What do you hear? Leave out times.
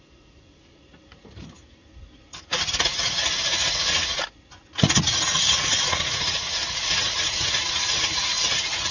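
Wire wheel on a handheld power tool spinning against the welded steel floor pan, scrubbing it back to bare metal.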